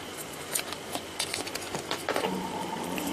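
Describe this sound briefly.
Scattered light clicks and taps of small plastic jelly gouache paint cups being handled and set into a plastic palette tray.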